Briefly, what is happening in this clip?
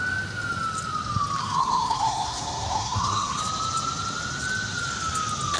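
A siren wailing.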